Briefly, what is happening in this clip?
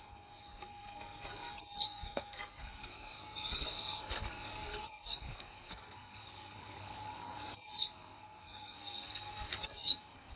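Female white-eye (khuyên mái) giving its 'kick' call.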